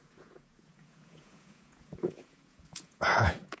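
A man taking a sip of tea from a thermos cup: a faint click about three seconds in, then a short, noisy slurp near the end.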